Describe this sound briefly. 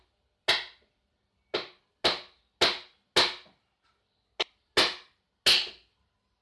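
A small hammer striking, driving nails into the thin plywood of a wooden miniature house model.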